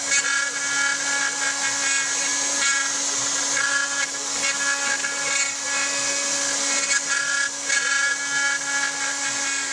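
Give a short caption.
Homemade CNC router's spindle running with a steady whine while an eighth-inch ball-nose bit carves pine.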